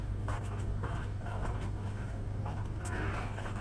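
Pen writing on paper: faint, short scratching strokes as words are written out by hand, over a low steady hum.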